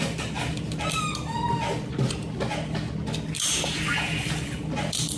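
Lobster shell being cracked and picked apart while eating, giving a few sharp cracks and clicks, one a little past the middle and two close together near the end. A brief high squeak sounds about half a second in.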